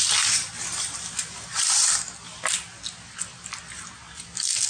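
Long-tailed macaque chewing hard food, crunching in several short bursts.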